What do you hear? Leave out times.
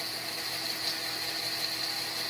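Electric countertop blender running at a steady speed, blending fruit with ice cubes and milk. The motor starts suddenly.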